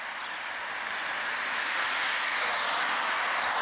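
A road vehicle passing by, its tyre and engine noise swelling to a peak about two and a half seconds in and starting to fade near the end.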